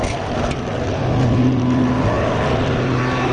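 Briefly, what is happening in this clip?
String trimmer running steadily at speed, its line cutting through overgrown grass and weeds.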